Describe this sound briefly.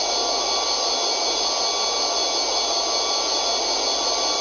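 Steady static hiss from an open radio channel.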